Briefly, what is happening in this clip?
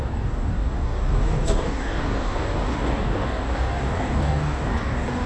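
Steady road traffic noise, a low rumbling hiss.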